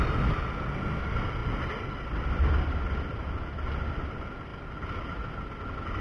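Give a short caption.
Honda motorcycle riding in town traffic.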